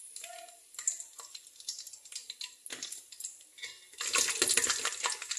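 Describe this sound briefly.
Whole garam masala spices, bay leaf and fennel among them, sizzling and crackling in hot oil and ghee in a steel pot.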